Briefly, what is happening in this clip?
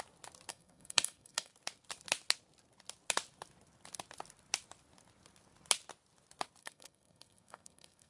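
Fire crackling, with irregular sharp snaps and pops.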